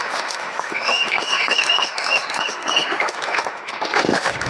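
Audience applause: many hands clapping, thinning out near the end. A high, wavering cheer rises over the clapping about a second in and lasts about two seconds.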